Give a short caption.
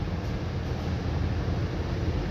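A steady hum and hiss of background noise, like a fan or air conditioner running.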